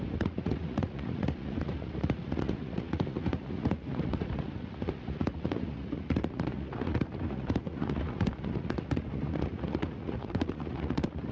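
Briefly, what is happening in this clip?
Aerial fireworks going off in quick succession.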